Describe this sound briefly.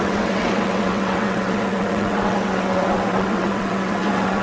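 Steady low electrical hum.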